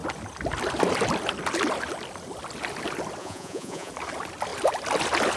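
Shallow water sloshing and splashing in irregular small bursts as people step through it while driving a fish toward a net.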